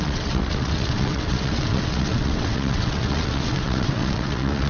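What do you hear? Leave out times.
Car driving on wet asphalt, heard from inside the cabin: a steady hiss of tyres on the wet road with a low engine hum.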